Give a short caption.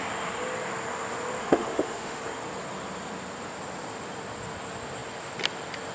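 Insects trilling steadily at a high pitch.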